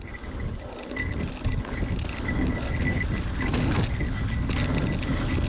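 Mountain bike rolling fast down a dirt trail: steady wind rumble on the microphone, with the tyres crunching over dirt and leaves and the bike rattling over bumps.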